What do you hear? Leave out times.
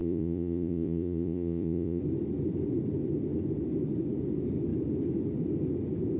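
Steady cabin noise of a jet airliner in flight: a constant low rumble of engines and rushing air heard from a window seat.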